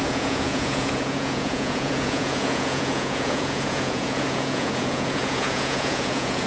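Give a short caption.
A boat's engine running at a steady speed, a constant low hum, with the rush of water along the hull.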